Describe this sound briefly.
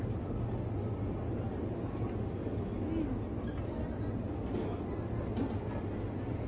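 Busy restaurant din: steady background chatter over a constant low hum.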